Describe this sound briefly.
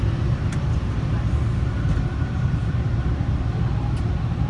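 Steady low rumble inside a crowded subway car.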